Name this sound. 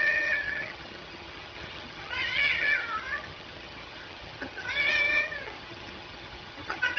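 cat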